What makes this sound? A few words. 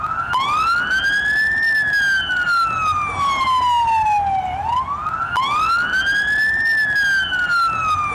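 siren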